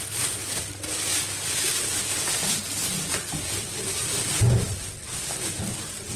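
Thin plastic bag rustling and crinkling as it is pulled over an air fryer. About two-thirds of the way through there is a single dull thump as the appliance is set down.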